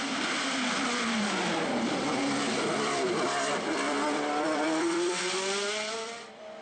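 Open-cockpit racing prototype's engine at hill-climb pace. Its note falls as it slows for a tight bend, then rises steadily as it accelerates out, and drops away sharply near the end as the car goes out of sight.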